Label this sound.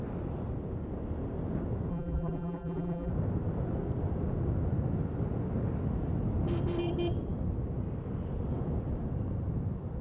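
scooter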